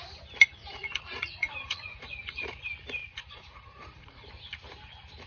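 Chickens clucking, with a quick run of short high clucks from about one and a half seconds in. Sharp clicks and taps come through, the loudest about half a second in.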